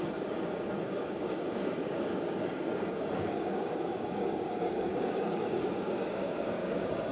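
BRS-3000T canister gas stove burning at full flame under a heat-exchanger pot, a steady loud roar. It is the noisier of two such stoves, with a fiercer flame and a top that glows.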